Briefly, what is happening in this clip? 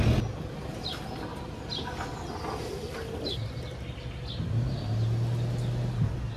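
Toyota Hilux pickup engine running steadily as it slowly tows a trailer.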